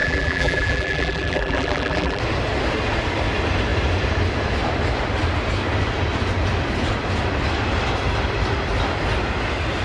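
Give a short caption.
Double-stack intermodal freight cars rolling past: a steady rumble and clatter of steel wheels on rail.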